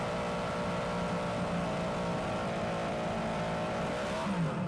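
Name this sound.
motorcycle engine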